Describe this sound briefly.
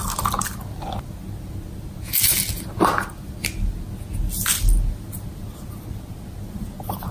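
Hands handling small plastic toys and containers of slime add-ins.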